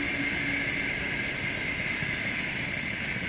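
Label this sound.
freight train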